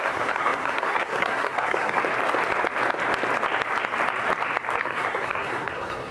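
Audience applauding, a dense spread of hand claps that dies away near the end.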